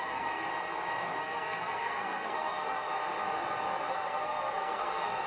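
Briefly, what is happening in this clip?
The hydraulic pump of a 1/14-scale radio-controlled hydraulic excavator running steadily with a whining hum.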